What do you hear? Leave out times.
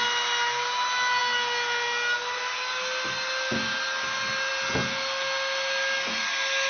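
Handheld trim router with a roman ogee bit running steadily and cutting along the edges of angelim hardwood legs to round them over: a high motor whine with a rasping cut, its pitch sagging slightly now and then as the bit takes load.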